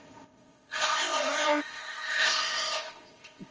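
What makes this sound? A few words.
multi-tool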